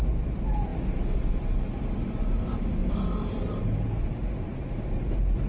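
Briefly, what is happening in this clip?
Car driving in traffic: a steady low rumble of road and engine noise.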